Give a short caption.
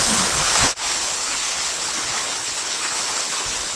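Steady scraping hiss of sliding over granular spring snow.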